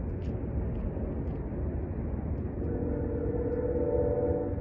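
A distant locomotive air horn sounds one long chord of several tones, held about two seconds from near the middle, over a steady low rumble.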